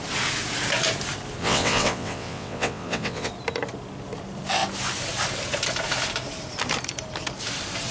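Scattered light metallic clicks and knocks as a rear brake caliper bracket and its bolts are handled and the bracket is offered up against the rear knuckle, with bunches of clicks about one and a half seconds in and again about six and a half seconds in.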